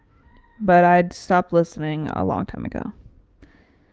Speech > Solo speech
“One Last Case” (noir / mystery / reflective monologue)
A moody noir character piece full of rain-soaked tension and mystery. Ideal for voice acting practice, audio drama intros, or stylistic narration. Script: The rain hadn’t let up in three days. It tapped on the windows like it had something to say—but I’d stopped listening a long time ago. I told myself I was done. Closed the office. Packed up the files. No more missing husbands. No more “discreet” photos. No more midnight phone calls from people with shadows in their voices. But then she walked in. Green coat. Red lipstick. Eyes like she hadn’t slept in a decade. “You don’t know me,” she said, “but you knew my brother. He trusted you.” I shouldn’t’ve asked. I should’ve told her I was out of the game. But I didn’t. Because the thing is… I did know her brother. And I still had blood on my hands.
Script, noirstory, detectivemonologue, voiceover